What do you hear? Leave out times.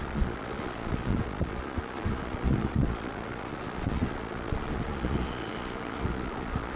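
Handling noise on a hand-held camera's microphone: irregular soft low bumps and rumble over a steady faint hum.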